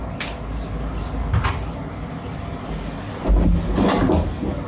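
Dishes being handled in a stainless steel kitchen sink: a couple of light clicks, then a louder clatter of crockery and pans knocking against each other and the steel about three and a half seconds in, and another knock near the end.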